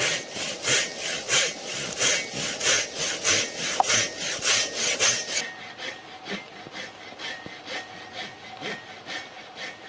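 Large Silky Katanaboy folding saw cutting into a fresh log in steady back-and-forth strokes, about three a second. About five seconds in, the strokes turn quieter and duller.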